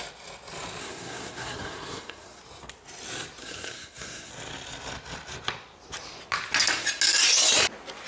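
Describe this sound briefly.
A 1½-inch Hydro-Blok foam building panel being cut through by hand, a quiet, steady rubbing scrape.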